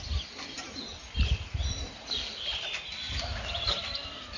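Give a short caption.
Racing pigeons cooing in low, repeated arching calls, with small birds chirping faintly higher up.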